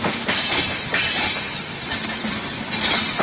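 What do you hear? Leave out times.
Indian Railways passenger coaches rolling past, their wheels clattering over rail joints in a steady run of sharp clicks over a rumble.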